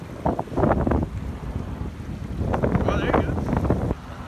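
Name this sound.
wind noise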